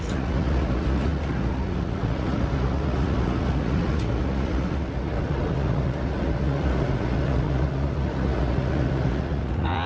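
Steady rumble of a moving commuter train heard from inside the passenger coach, with a low hum that grows steadier from about halfway in until near the end.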